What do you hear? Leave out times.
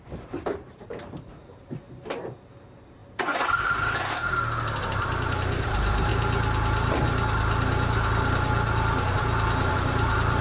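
A few knocks and clicks.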